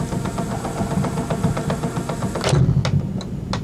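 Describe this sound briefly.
Plastic piano-key buttons of a 1980 Fisher-Price #826 cassette tape player clunking as they are pressed.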